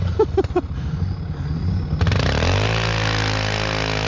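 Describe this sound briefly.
ATV engine revving hard as the quad churns through deep snow with its wheels spinning, struggling to push through a drift.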